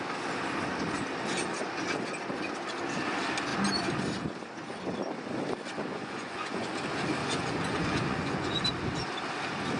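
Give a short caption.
Shantui SD16 crawler bulldozer working: its diesel engine runs steadily under load while the steel tracks clatter and the blade shoves broken rock and soil, with scattered knocks of stone.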